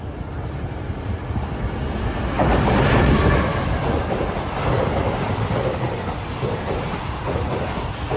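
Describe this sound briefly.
Container freight train hauled by an EF510 electric locomotive passing through a station without stopping.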